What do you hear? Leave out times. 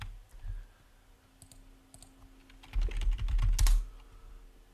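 Computer keyboard keystrokes.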